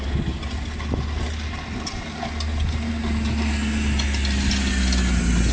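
A van driving past on the street, its low engine rumble growing louder as it approaches and loudest near the end, with a hum that drops slightly in pitch as it goes by.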